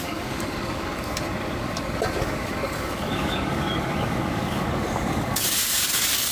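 Low clatter and din of a busy food-stall kitchen with a single clink about two seconds in, then a loud, even cooking hiss that starts abruptly near the end.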